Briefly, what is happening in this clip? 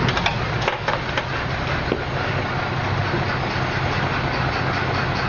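5-ton dump truck tipping its load: the diesel engine runs under load.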